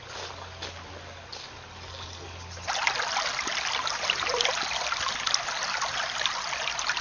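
Shallow stream trickling over stones, becoming suddenly louder and closer about two and a half seconds in.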